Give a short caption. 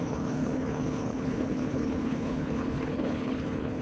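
Paramotor engine and propeller running steadily in flight, at an even pitch with no change in throttle.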